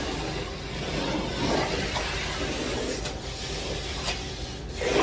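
Hands rubbing and sliding over the sides and top of a corrugated cardboard shipping box, a continuous scraping of skin on cardboard, with a couple of light taps partway through.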